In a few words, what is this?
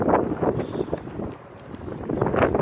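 wind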